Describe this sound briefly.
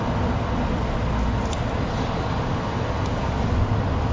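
Steady, fairly loud machine-like background noise with a low hum, broken by a few faint clicks and taps.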